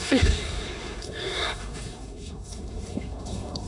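A brief falling voice sound close to the microphone about a third of a second in, then a soft breath, over low rumble from the phone being handled; a short click near the end.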